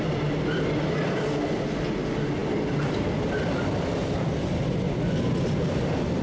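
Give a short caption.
A freight train of rail-carrying flat wagons rolls past and away with a steady rumble.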